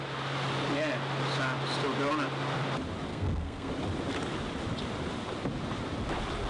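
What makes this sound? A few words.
sailboat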